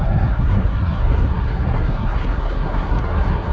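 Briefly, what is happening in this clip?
Pickup truck driving along a dirt road, heard from a camera mounted on its outside: a steady rumble of engine and tyres on the dirt with wind noise.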